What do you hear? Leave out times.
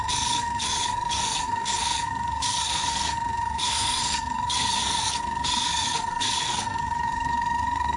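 Airbrush spraying paint over the steady high whine of its small compressor.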